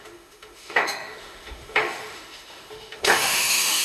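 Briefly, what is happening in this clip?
Workshop tool sounds on a bus chassis: a couple of sharp metal knocks.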